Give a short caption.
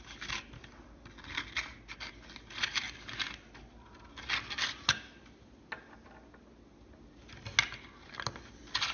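Small plastic Lego pieces being handled and pressed together on a baseplate: irregular rubbing, scraping and light clicking of plastic on plastic.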